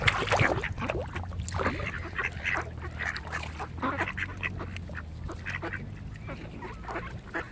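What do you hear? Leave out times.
A flock of mallard ducks quacking and calling close by, many short calls repeated over and over.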